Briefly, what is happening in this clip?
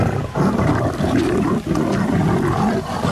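Lions growling while feeding at a small kill, cubs among them fighting over the scraps.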